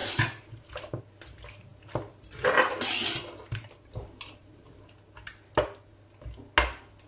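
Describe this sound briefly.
A metal spoon stirring beef chunks and onion puree in oil around a steel pot.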